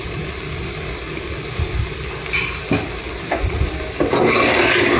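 Steel spoon stirring chicken and spice mix in a pressure cooker pot. It is faint for the first couple of seconds, then a few short clinks, and from about four seconds in steady stirring and scraping against the pot.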